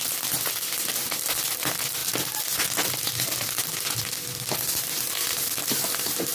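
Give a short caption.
Salted squid, soaked in water beforehand, frying in hot oil in a wok: a steady sizzle full of small crackling pops, with the spatula stirring now and then.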